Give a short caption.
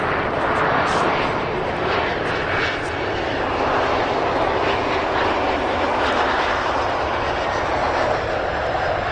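Bombardier CRJ-900 jet's twin turbofans on landing approach and rollout, with a steady rush and a whine that falls in pitch as it passes.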